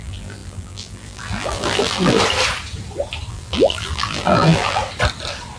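Water sloshing and splashing as people wade and grope with their hands in chest-deep muddy water, in two louder bouts, one about one and a half seconds in and one about three and a half seconds in.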